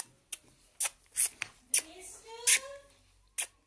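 Rottweiler puppy giving a single rising whine about two seconds in, the whimper of a dog in pain after an injection, amid many short sharp clicks and scratches.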